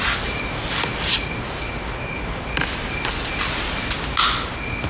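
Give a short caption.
Crickets chirping in a steady high trill, with a few soft knocks and clicks such as careful footsteps.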